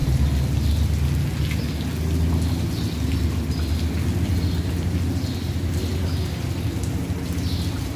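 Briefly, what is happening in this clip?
Heavy rain falling steadily on wet cobblestones and market tarps, with a low steady rumble of road traffic underneath.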